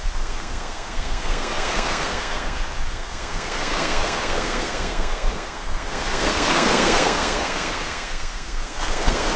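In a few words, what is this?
sea waves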